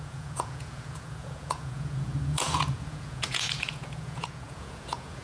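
Scattered clicks and snaps of plastic as a screwdriver pries the center tube out of an old plastic oil filter housing, the loudest about two and a half seconds in, over a steady low hum.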